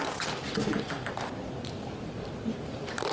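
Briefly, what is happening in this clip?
Table tennis ball clicking sharply off the rubber bats and the table during a fast rally.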